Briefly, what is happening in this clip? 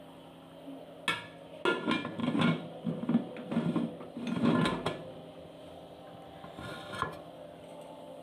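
Aluminium pressure cooker lid being put on and closed.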